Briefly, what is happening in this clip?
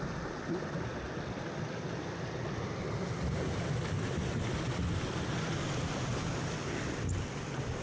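Rushing river water as a sit-on-top kayak runs a small rapid, with water splashing against the hull and wind on the microphone.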